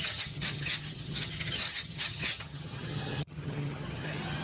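Tamiya mini 4WD car running laps on a plastic track: a steady motor whir with repeated clattering about every half second as the car strikes the track walls. The sound cuts off abruptly about three seconds in and a steadier whir takes over.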